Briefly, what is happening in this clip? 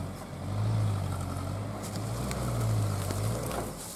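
GAZ Sobol 4x4 van's engine pulling in low gear as the van crawls over rocks.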